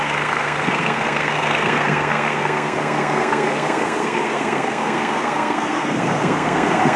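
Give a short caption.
Rescue helicopter flying low overhead, its rotor and engine running steadily.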